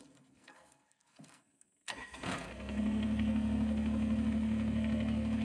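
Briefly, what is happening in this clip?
A few clicks and knocks.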